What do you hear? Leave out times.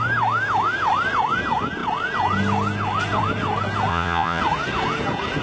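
Fire engine siren.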